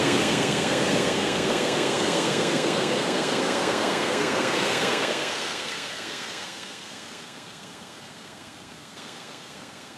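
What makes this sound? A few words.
ocean waves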